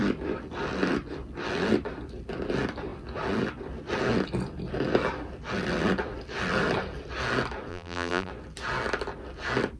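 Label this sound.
chewing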